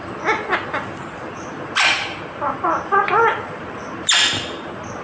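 Indian ringneck parakeet making short, chattering, speech-like calls in quick clusters, with two loud harsh bursts, one about midway and one near the end.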